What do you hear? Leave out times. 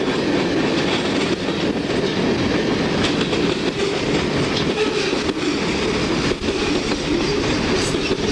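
Freight cars of a CSX train rolling past close by: a steady rumble with the clatter of steel wheels over the rail joints.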